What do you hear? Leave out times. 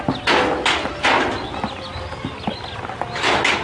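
A group of newly hatched yellow ducklings peeping: many short, sharp cheeps in irregular clusters, some coming close together.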